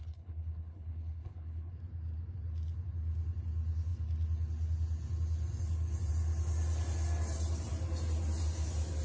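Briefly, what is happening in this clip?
Three EMD GP40-2 diesel locomotives, two GP40-2LWs and a GP40-2R, approaching and passing at speed, with their deep engine rumble growing steadily louder.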